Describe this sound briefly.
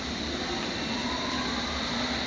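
London Underground S7 stock train running along the platform and picking up speed, a steady rumble of wheels and running gear with a rising whine from its traction motors.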